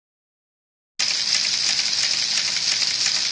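Silence for about the first second, then a steady hiss with a faint low hum underneath: the recording's background noise, unchanging and without any clicks or mechanical rhythm.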